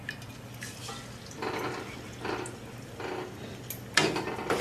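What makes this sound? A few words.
spoon and pan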